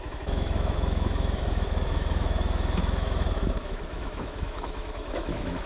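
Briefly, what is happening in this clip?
Motorbike engine running with a rapid, even pulse.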